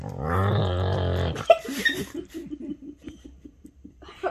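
Two whippets making play vocalisations while they mouth each other. First comes a long, low, drawn-out sound lasting over a second, then a sharp click. After that there is a quick run of short low sounds, about five a second, and a brief higher cry near the end.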